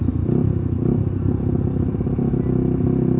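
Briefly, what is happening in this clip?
Motorcycle engine running under way on the road.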